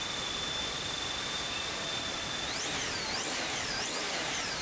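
Honda Gold Wing GL1800 trike's flat-six engine idling with a steady high whine, then blipped several times in quick succession from about three seconds in, the whine rising sharply and falling back with each rev. It has the stock factory exhaust, so it is not very loud.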